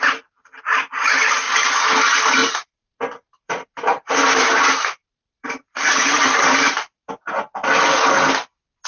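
Cordless drill boring a hole through a metal base plate. It runs in several stop-start runs of one to two seconds, with shorter bursts between, and a short high ring near the end.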